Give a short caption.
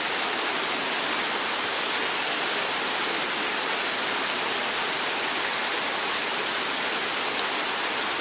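Heavy tropical downpour: a steady, unbroken hiss of rain hitting a wet paved walkway and garden beds.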